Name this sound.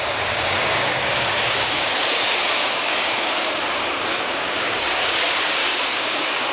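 freight train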